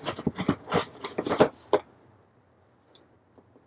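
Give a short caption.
A knife blade slitting packing tape along a cardboard shipping box: a few short scrapes.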